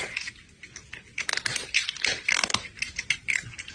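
Loud, irregular crunching, as of something hard being bitten and chewed: a short cluster of crunches at the start, a brief pause, then dense crunching from about one and a half seconds in.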